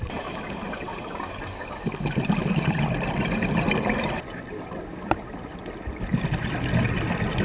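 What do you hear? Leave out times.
A scuba diver's regulator breathing underwater, heard through a GoPro housing.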